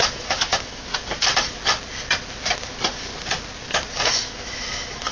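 A rapid, irregular series of sharp lip-smacking kiss noises, about two to three a second, made with the mouth against a hand in a glove, over a steady hiss.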